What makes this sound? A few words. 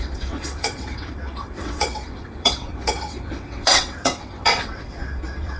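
cutlery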